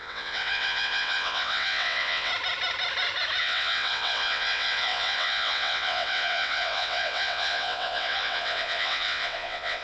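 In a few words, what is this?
birds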